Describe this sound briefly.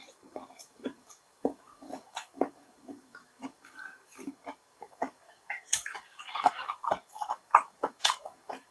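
A person chewing food close to the microphone: many short wet clicks and smacks.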